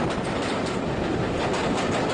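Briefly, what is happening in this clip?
Steam-hauled train running, heard from an open carriage window: the steady rumble and clickety-clack of the coaches on the rails.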